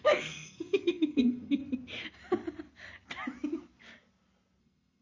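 A sharp, loud sound at the start, then a person laughing in short repeated bursts that die away about four seconds in.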